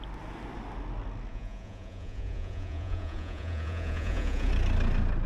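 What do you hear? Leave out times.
Wind and road noise on a DJI Action 3's foam-covered microphone while cycling: a steady low rumble throughout.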